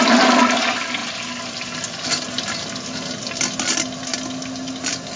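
Liquid nitrogen boiling hard around a submerged steel puck in the final rush of boiling as the steel nears the nitrogen's temperature, dying down about half a second in to a quieter, steady fizz as the two equalize.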